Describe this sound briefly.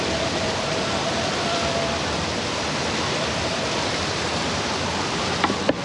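Steady splashing of water from the fountain in a mini-golf course's water-hazard pond.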